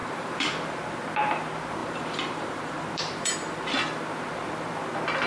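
Glass bowls and a steel plate being handled and set down, giving about seven light clinks and knocks, a couple with a brief glassy ring.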